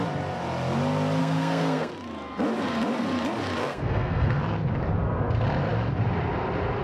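Monster truck engine running hard through a long jump and landing, a dense, loud engine-and-dirt sound that grows heavier in the lows in the second half.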